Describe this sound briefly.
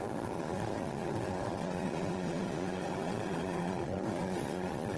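High-pressure drain jetter running steadily, its engine-driven pump humming, as its hose blasts water through a grease-trap drain line and dirty water gushes out of the outlet.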